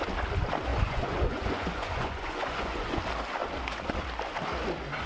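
Steady splashing and churning of pool water from a man and a black Labrador swimming fast side by side, with a girl swimming behind them.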